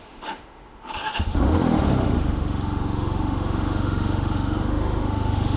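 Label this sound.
motorcycle engine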